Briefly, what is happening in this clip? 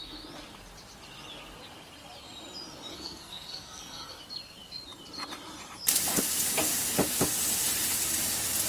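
Small birds chirping and singing.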